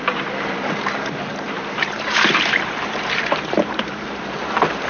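Sea water sounds: irregular splashes and rushes of water, the loudest about two and a half seconds in, over a faint steady hum that stops around the same moment.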